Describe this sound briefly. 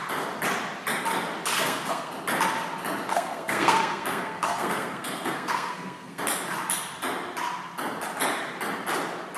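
Table tennis rally: the ball clicking off the bats and the table in quick alternation, hit after hit, each with a short ping.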